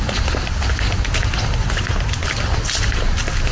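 Footsteps of a person walking on a concrete sidewalk, a few light steps a second, over a steady low rumble.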